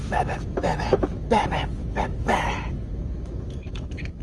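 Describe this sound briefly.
A man chewing and making mouth noises while eating and drinking.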